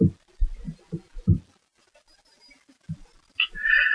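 A few irregular dull low thumps in the first second and a half, the loudest about one and a half seconds in, then a brief higher hiss near the end.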